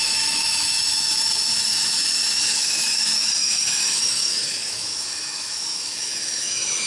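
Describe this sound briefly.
Double Horse 9053 coaxial RC helicopter in flight: the whine of its small electric motors and rotors. The high pitch wavers up and down, and the sound swells and fades as the helicopter moves around.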